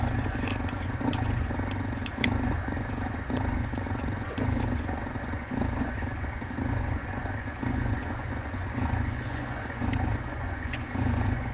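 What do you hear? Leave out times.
Kitten purring steadily while being stroked.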